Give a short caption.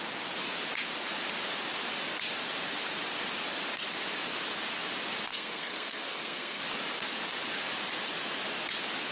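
Axe chopping wood.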